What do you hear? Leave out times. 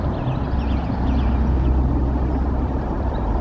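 Class 47 diesel-electric locomotive, its Sulzer twelve-cylinder engine running under power, hauling a train of coaches as it approaches, growing steadily louder.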